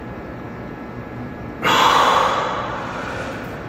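A man breathing out hard once, about two seconds in, with the exertion of a dumbbell bench press; the breath starts suddenly and fades away over a second or so.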